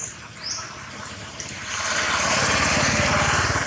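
A motor vehicle's engine passing at a distance, swelling to a peak and fading over about two seconds in the second half, over faint bird chirps.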